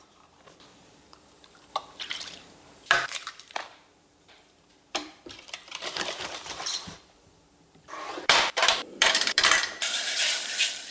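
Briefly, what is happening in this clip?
Kitchen utensils at work in bowls and pans: several stretches of brisk scraping and clinking of a whisk against mixing bowls, with sharp clinks of metal and ceramic between them.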